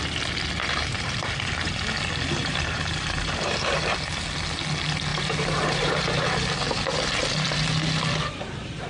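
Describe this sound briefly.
Cut blue crab pieces sizzling in hot oil and garlic in a wok.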